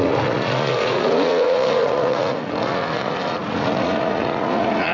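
A drag-racing launch: a V8 engine, which onlookers take for a Chevrolet LS, at full throttle. Its pitch climbs through the gears, drops back at shifts about a second in and again around two and a half seconds, then holds as the truck pulls away down the strip.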